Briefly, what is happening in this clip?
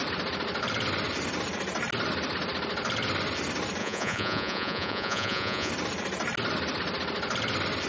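Tractor engine sound.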